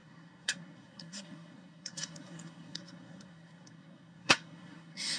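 Baseball trading cards being handled and squared into a stack: a few light clicks and taps, one sharper tap about four and a half seconds in, and a short rustle of card sliding against card just after it, over a faint steady hum.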